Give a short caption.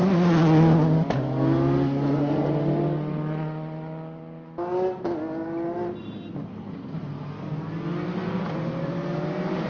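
Rally car engines at full throttle, one car after another, about five passes. Each one revs high and climbs through the gears with quick shifts, swells as the car approaches and falls away as it passes. The first is a Subaru Impreza rally car.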